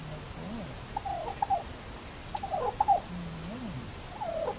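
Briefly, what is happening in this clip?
White domestic turkey tom in strut, giving soft purring, chirping calls in about five short bouts, with a few low hums between.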